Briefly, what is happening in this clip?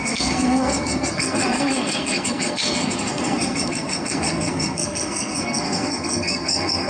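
Great spotted woodpecker nestlings begging from inside the nest hole in a continuous, fast, high chatter.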